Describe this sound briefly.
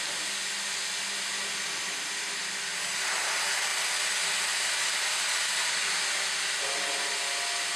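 Fİ.120 hydraulic vertical band saw sawing a log fed on an automatic log carriage: a loud, steady machinery hiss with a thin high whine running through it, and a few short knocks and clunks scattered through.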